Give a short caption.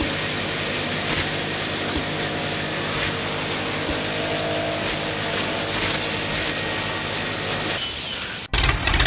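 Small electric motor of a miniature model conveyor belt loader running with a steady hum.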